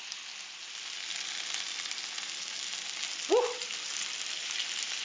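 Chicken satay skewers sizzling steadily as they sear on a hot enameled cast-iron grill pan, the hiss growing a little louder after about a second. A short sliding tone cuts in once about three seconds in.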